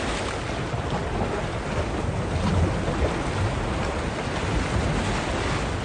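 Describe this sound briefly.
Ocean waves splashing and washing in.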